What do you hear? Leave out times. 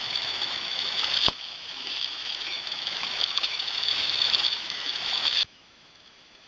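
River water rushing over a riffle, a steady hiss.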